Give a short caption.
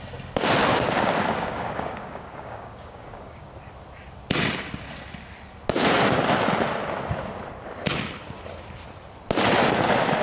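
Consumer fireworks cakes firing shot after shot.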